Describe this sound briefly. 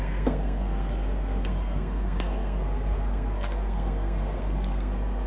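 A steady low hum, with a few faint light clicks and taps from a lipstick tube being handled.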